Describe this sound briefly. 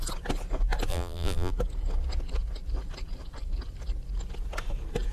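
Close-up chewing and mouth sounds of a person eating vegan chicken with gravy: soft wet smacks and many small clicks.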